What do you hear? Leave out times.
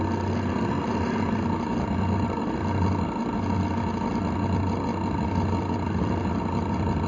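Radio-controlled model boat's engine running steadily at constant speed: a continuous drone with a steady whine on top.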